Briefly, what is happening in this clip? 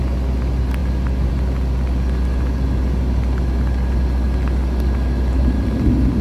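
Steady low diesel drone of a stationary passenger train idling at the platform, most likely the generator car at its tail running.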